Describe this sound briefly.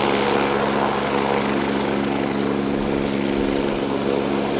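Beechcraft A36 Bonanza's six-cylinder piston engine and propeller droning steadily.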